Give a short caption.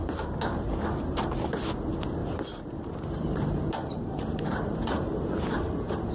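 Boxing-gloved punches landing on a hanging 3-litre plastic water bottle used as a homemade punching target: sharp smacks, irregularly spaced and often in quick combinations.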